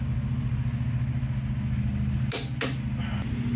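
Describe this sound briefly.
Click-type torque wrench clicking as the Dana 60's differential bearing-cap bolts reach 85 ft-lb.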